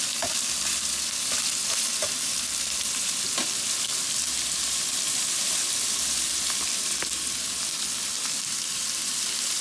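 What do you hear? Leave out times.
Ground beef and vegetables stir-frying in a hot pan: a steady sizzle, with frequent light clicks and scrapes as a spatula stirs the food.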